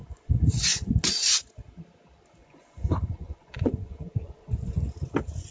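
Pellet gun being handled between shots: a sharp click at the start, two short hisses about half a second in, then scattered rattling and knocking as it is lowered and worked.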